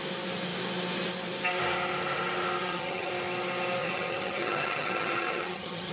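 A 3018 Pro Max desktop CNC's spindle motor running with a steady whine while milling grooves in an acrylic block. About one and a half seconds in, the end mill enters the acrylic and a stronger cutting sound of several tones joins the whine, fading near the end as the bit comes back up.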